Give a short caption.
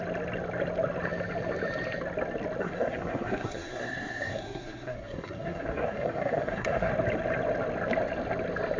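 Scuba diver breathing through a regulator underwater, heard through the camera housing.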